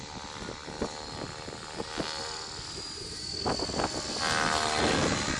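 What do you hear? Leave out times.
Align T-REX 600 Pro radio-controlled helicopter in flight: its rotor blades whoosh and its drive whines, swelling and sweeping in pitch with each close pass.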